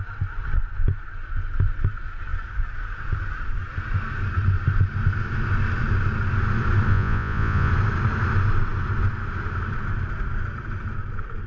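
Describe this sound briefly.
Ride noise from a helmet-mounted camera on an electric dirt bike crossing rough ground: wind rumbling on the microphone and knocks from bumps in the track, over a steady high whine.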